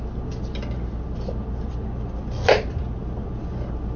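A single sharp knife chop through fruit onto a wooden cutting board a little under three seconds in, with a few faint knife taps before it over a steady low hum.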